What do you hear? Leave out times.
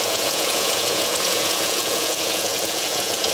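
Fresh blended tomato frying in hot groundnut oil with onions: a steady sizzling hiss with many small crackles.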